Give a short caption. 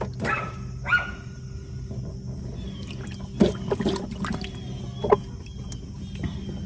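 Water sloshing and splashing in a plastic tub as a young chicken is held down in it for a bath.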